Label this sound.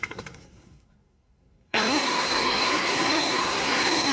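vacuum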